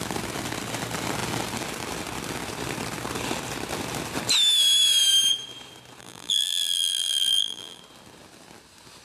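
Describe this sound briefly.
Ground-fountain firework hissing as it sprays sparks.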